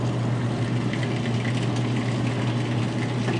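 Swamp cooler running with a steady low hum, with a few light ticks and one sharp knock just before the end as its louvered side panel is lifted back into place.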